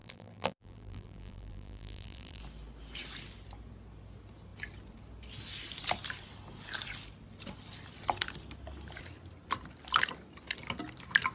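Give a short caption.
Slime being squeezed, poked and stretched by hand: a running series of quick, wet sticky clicks and pops.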